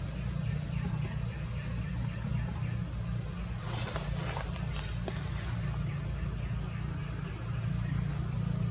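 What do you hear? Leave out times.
Steady, high-pitched, unbroken drone of insects in a tropical forest, over a low steady rumble.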